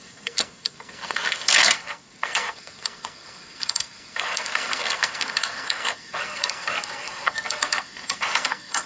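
Opened VCR's tape-loading mechanism working through its cycle: a motor whirring and gears and levers clicking and clacking, with a loud clack about two seconds in and a stretch of steady whirring midway.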